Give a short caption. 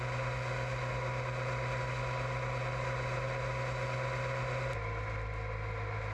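Honda ST1100 Pan European's V4 engine running at steady cruising revs, heard from a side-mounted action camera along with steady wind and road noise.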